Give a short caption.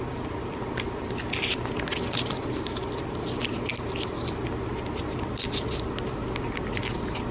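A cat licking a lickable paste treat and smacking its lips: scattered soft, wet clicks and smacks.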